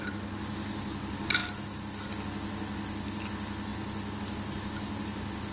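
A hand rubbing wet spice paste into small whole fish in a steel bowl: two brief wet clicks, about half a second and one and a half seconds in, the second louder, over a steady low hum.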